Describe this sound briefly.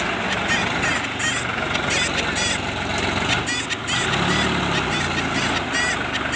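Tractor diesel engine running steadily as it hauls a loaded soil trolley.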